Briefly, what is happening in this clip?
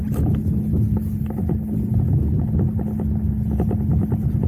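Motor boat's engine running slowly with a steady hum, under an uneven low rumble of wind on the microphone.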